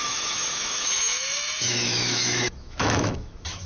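DeWalt circular saw cutting through a wooden board along a straight-edge guide, running steadily and then cutting off suddenly about two and a half seconds in. Short bursts of a DeWalt cordless drill follow.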